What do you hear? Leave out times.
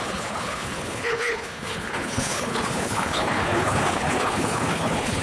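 Buses and cars driving past on a hill road, engines running.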